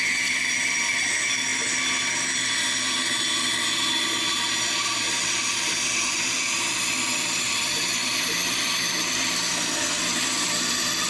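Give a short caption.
Band saw running and cutting a cedar board along a curved line, a steady motor hum under the hiss of the blade in the wood.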